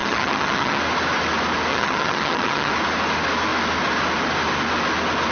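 Loud, steady rushing noise with a constant low hum underneath, unchanging throughout.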